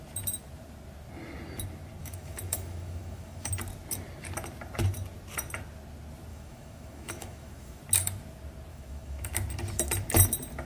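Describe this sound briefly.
Hand saddle-stitching a leather strap with two needles: irregular light clicks and metallic clinks as the needles are pushed through the leather and knock against the brass buckle, and the thread is pulled tight.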